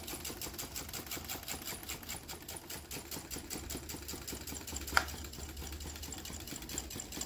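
Small homemade tin-can Stirling engine running fast on focused sunlight, its piston and crank clattering in a rapid, even rhythm. A single sharp click about five seconds in.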